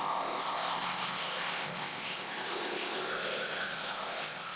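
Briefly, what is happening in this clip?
Several mini stock race cars' four-cylinder engines running hard as they lap a dirt oval. The engine pitch rises and falls repeatedly as the cars come off and into the turns.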